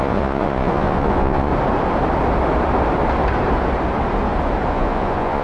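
Steady rushing of shallow stream water running over stones, with a low rumble underneath.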